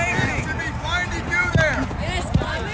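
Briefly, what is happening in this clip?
Soccer ball being kicked on artificial turf: several sharp thuds.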